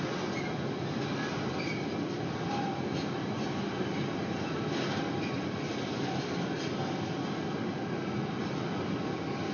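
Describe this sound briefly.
A freight train of open container wagons passing over a road level crossing: a steady, continuous rolling noise of wheels on the rails with no letup.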